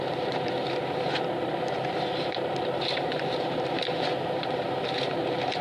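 Inside a highway coach that is standing or barely moving: a steady engine and ventilation hum, with a few light clicks and rattles.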